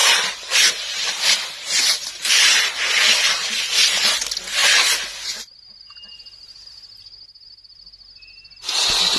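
Steel shovels scraping and slapping through a pile of wet concrete mix on bare ground, in repeated strokes about once a second. Near the middle this gives way to a quiet stretch with a steady high insect trill and two short high chirps. About a second before the end comes the gritty scrape of a wooden float smoothing fresh concrete.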